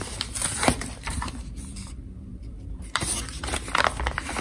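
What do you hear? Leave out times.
Paper rustling and crinkling in short crackly bursts as an envelope is handled and opened and sheets of paper are pulled out and leafed through.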